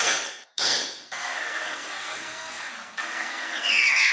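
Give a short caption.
Steel fabrication in short cuts: arc-welding crackle first.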